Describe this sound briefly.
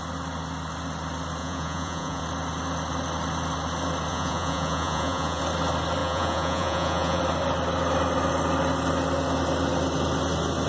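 Case MXM 120 tractor's diesel engine running steadily under load while pulling a slurry tanker and injector across grassland. The sound shifts abruptly in level and tone a few times.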